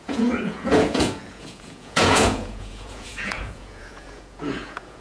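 A person bumping and scuffling while clambering into a dark house: a run of knocks and rustles, with one loud bang about two seconds in.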